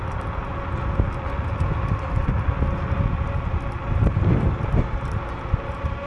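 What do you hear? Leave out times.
Electric scooter ridden at speed: wind rushing over the microphone and tyre noise on the road, with a faint steady whine.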